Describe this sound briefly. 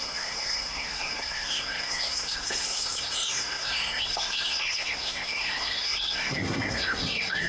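Outdoor nature ambience: birds chirping and calling in scattered bursts over a steady high-pitched drone.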